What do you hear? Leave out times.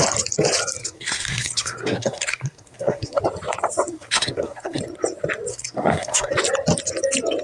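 Close-miked chewing of rice and fish curry, with many irregular wet mouth clicks and lip smacks. Fingers squelch through the rice on the plate.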